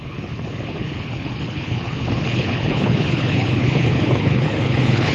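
Wind buffeting the microphone on a moving motorcycle, with the motorcycle's engine running low underneath. The roar grows steadily louder as the bike gathers speed.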